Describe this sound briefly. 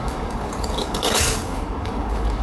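Kitchen knife shaving and chipping a block of clear ice.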